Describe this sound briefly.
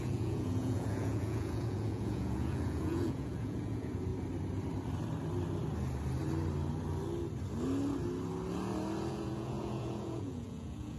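Dirt-track race car engines running around the oval, their pitch swelling and falling as cars pass.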